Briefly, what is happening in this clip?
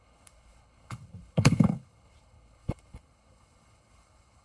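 Hammer blows knocking on wood at a wooden workbench: a few single strikes.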